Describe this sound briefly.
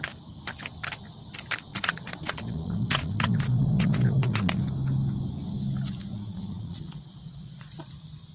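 Hens pecking pellets from a plastic feeder: a steady run of sharp beak taps.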